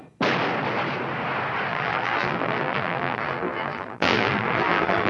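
Heavy, sustained gunfire: a dense, continuous crackle of many shots that starts sharply about half a second in, breaks off abruptly about four seconds in and at once starts again.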